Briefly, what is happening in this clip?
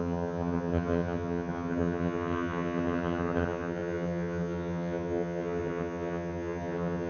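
Airbus A320 jet airliner on final approach with its gear down, its engines making a steady whine and rumble.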